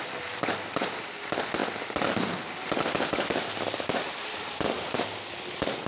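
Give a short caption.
Aerial fireworks bursting overhead in a continuous barrage.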